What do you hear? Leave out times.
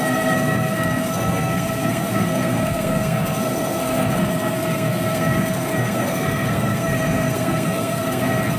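Helicopter in steady flight, heard from inside the cabin: a constant drone of engine and rotor noise with a steady high whine over it.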